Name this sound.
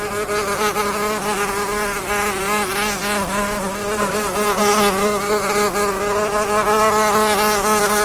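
fly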